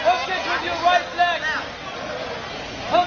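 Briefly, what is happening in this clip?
Overlapping voices of several people calling out over crowd chatter, with no single clear speaker.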